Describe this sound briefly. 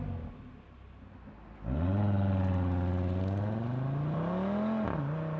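Audi RS Q3's turbocharged five-cylinder engine, heard at the tailpipes through its particulate-filter exhaust with the flaps open, revved while standing. After a short idle come about five quick throttle blips, each rising and falling.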